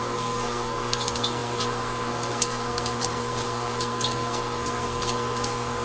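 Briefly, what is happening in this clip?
Steady electrical hum.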